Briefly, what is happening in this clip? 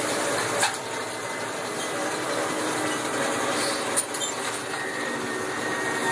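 Massey Ferguson 5455 tractor's four-cylinder diesel running steadily under load, heard from inside the cab, with continuous mechanical rattling and a few sharp knocks.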